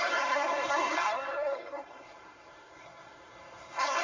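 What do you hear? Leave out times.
Norfolk Southern diesel freight locomotive sounding its air horn chord in a series of long blasts as it closes in and passes.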